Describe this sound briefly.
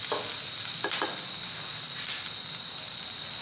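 Chopped onions sizzling in a nonstick pan.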